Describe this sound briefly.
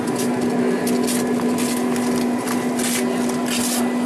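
Airliner cabin noise while taxiing.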